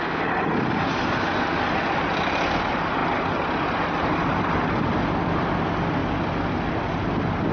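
Bedford TK lorry driving past, its engine running steadily, with road noise swelling as it comes closest about two and a half seconds in.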